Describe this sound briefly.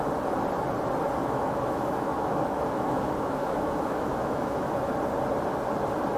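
Steady road and engine noise inside a vehicle's cabin while driving at highway speed, muffled.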